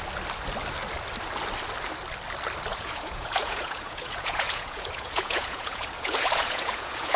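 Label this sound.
water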